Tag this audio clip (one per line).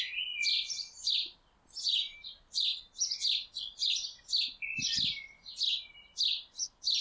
chirping
spring
nature
sparrows
field-recording
tweet
birdsong
chirp
birds
bird
sparrow